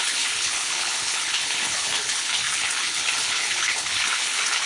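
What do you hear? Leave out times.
Chicken pieces frying in hot oil in a skillet: a steady sizzle with scattered crackles and pops.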